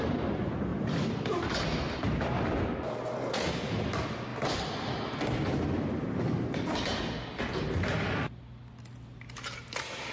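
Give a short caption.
Skateboard wheels rolling on a skatepark ramp and ledge, broken by many sharp clacks and thuds of the board hitting the ledge and landing.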